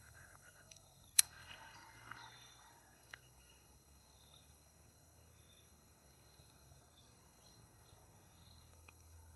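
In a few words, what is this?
outdoor ambience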